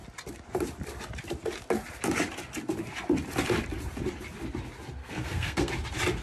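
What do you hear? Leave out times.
Great Dane puppies play-fighting: many short growling vocal sounds over scuffling.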